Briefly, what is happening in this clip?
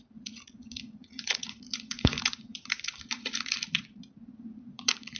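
Plastic gummy-candy bag crinkling in irregular bursts as it is handled and turned in the hands.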